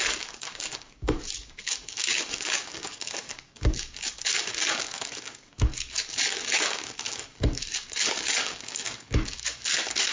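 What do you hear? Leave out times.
Foil trading-card pack wrappers (2019-20 Panini Prizm) crinkling and tearing as they are handled and opened by hand.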